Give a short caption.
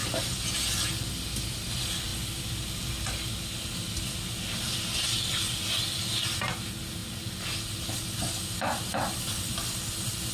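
Shredded chicken and onions sizzling in a frying pan while a spatula stirs and scrapes them, with a few sharp clacks of the spatula against the pan.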